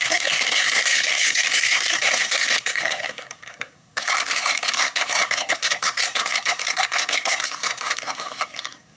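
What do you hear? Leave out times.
Wire balloon whisk beating egg and sugar in a clear mixing bowl.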